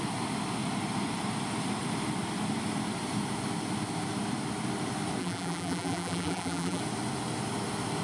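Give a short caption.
Claas Lexion 570 combine harvester and a Fendt tractor running side by side in the field as the combine unloads barley through its auger on the move.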